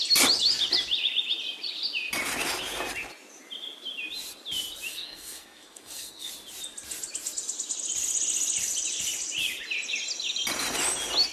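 Small birds chirping in rapid runs of high, falling notes, with a few short scraping strokes of a bristle paintbrush sweeping sand across a plastic pond liner.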